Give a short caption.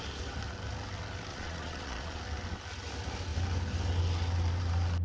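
Hand-held rotary buffing tool grinding worn rubber off a tractor tire: a steady motor hum under a gritty hiss.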